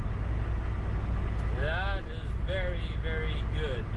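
Steady low rumble of a Volvo 780 semi-truck's Cummins ISX diesel engine and road noise, heard from inside the cab while cruising.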